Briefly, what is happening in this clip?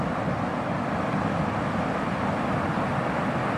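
Ocean surf breaking and rushing in a steady roar, with wind on the microphone.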